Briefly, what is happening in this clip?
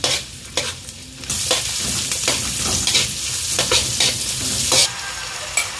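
Chopped onion and garlic sizzling in hot oil in a wok, with a spatula repeatedly knocking and scraping against the pan as they are stirred.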